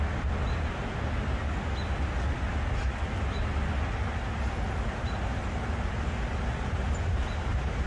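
Outdoor background: a steady low rumble with faint, short bird chirps every second or two.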